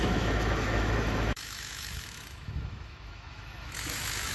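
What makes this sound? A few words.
engine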